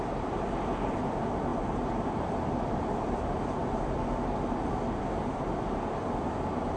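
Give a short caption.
Steady road noise of a car driving at speed, heard from inside the cabin: a constant tyre and engine rumble with no distinct events.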